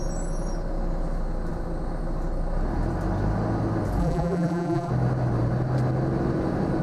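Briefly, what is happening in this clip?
Volvo B9TL double-decker bus's six-cylinder diesel engine running steadily, heard from inside the passenger saloon.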